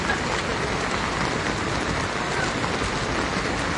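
Heavy rain falling in a steady downpour on wet pavement.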